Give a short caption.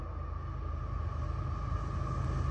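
Air horn of CSX ES44AH locomotive 815 sounding three chords.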